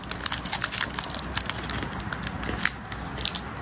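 A person chewing a crunchy peanut candy bar topped with sesame seeds close to the microphone: many small, irregular crunches and crackles.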